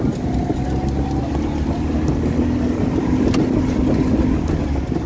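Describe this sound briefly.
Car driving slowly over a rough dirt track, heard from inside the cabin: a steady low engine and road rumble with a few short knocks and clicks.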